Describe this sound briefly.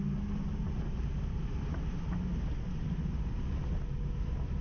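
Road and wind noise inside a Tesla Model 3 Mid Range RWD at about 65–75 mph on a race track: a loud, steady low rumble, with a faint high whine.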